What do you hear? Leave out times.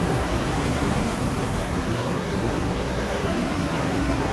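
Steady traffic noise of a busy city street, with cars and taxis passing and no single sound standing out.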